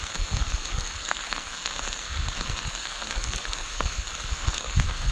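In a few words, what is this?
rain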